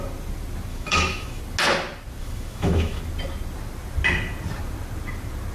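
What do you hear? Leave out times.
Metal parts of a 42RLE transmission's oil pump clinking and knocking as its gerotor gears are handled.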